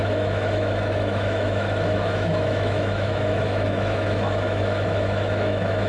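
Vacuum pump running with a steady hum, pumping down a glass flask of water so that the water boils and freezes at the same time.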